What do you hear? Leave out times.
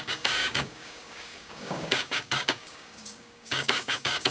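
Grooming shears snipping through a terrier's coat in runs of quick, even cuts with short pauses between runs.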